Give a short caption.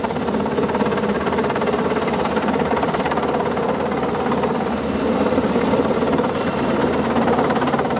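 Helicopter hovering overhead for a sling-load lift: a steady, dense rotor and engine noise at a constant level.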